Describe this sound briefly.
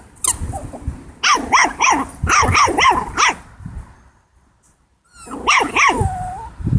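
Italian Greyhound puppy yapping at a toy in play: short, high-pitched barks in quick runs of three or four, repeated again and again.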